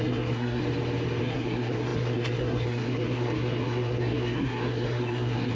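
Steady low machine hum in the room, even in level throughout, with one faint click about two and a half seconds in.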